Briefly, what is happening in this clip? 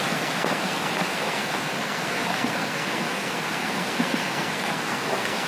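Shallow rocky stream running: a steady rush of water over stones, with a few faint knocks.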